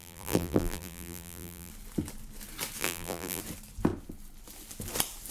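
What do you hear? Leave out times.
Clear plastic shrink-wrap film being peeled and pulled off a cardboard vinyl box set, crinkling and crackling unevenly with several sharp snaps.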